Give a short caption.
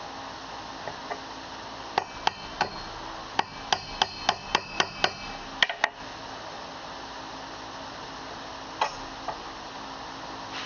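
Light metal tapping.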